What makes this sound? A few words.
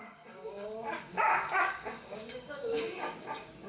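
dog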